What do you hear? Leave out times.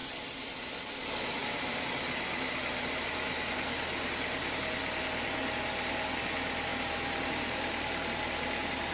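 Band sawmill running with its blade sawing through a teak beam: a steady, loud mechanical noise with a sawing hiss.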